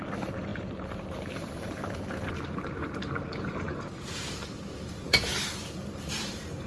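Noodle soup boiling in a wok, a steady bubbling hiss. After about four seconds, soup is ladled into bowls in two splashy pours, with one sharp clink between them.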